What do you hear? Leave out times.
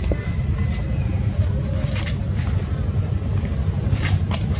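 Insects droning on one steady high note over a continuous low rumble.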